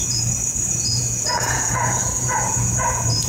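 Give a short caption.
Crickets and other night insects chirping.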